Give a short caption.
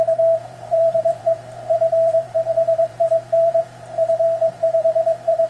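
Morse code (CW) on the 40-metre band from a ham radio transceiver: a single steady tone keyed on and off in dots and dashes at an even sending speed.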